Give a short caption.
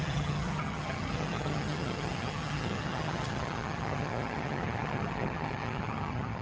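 Street traffic noise: a steady wash of road noise.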